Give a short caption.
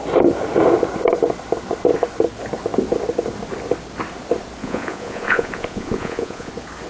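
Standard poodle puppies about three and a half weeks old lapping and smacking at mushy soaked kibble.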